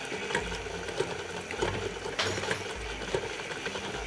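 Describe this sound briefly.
KitchenAid Classic tilt-head stand mixer running steadily, its motor and gears turning the beater through a sticky enriched yeast dough in the steel bowl, with many small ticks.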